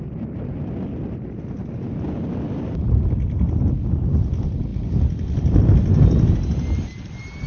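Ford Ranger pickup driving through snow, its engine and tyres mixed with wind buffeting the microphone. The rumble grows louder about two and a half seconds in and eases off near the end.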